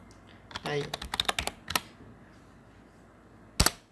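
Computer keyboard typing: a quick run of about half a dozen keystrokes as a password is typed, then one louder key press near the end that submits it.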